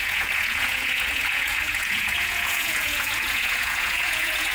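Chicken wings frying in hot oil in a wok, a steady sizzle.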